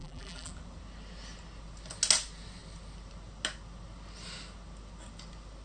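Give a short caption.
Small screwdriver driving tiny screws that fasten a circuit board back onto a camera flash head: scattered light clicks and ticks of metal on plastic.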